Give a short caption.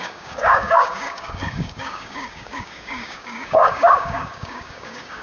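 Dogs barking and yipping in short, scattered calls.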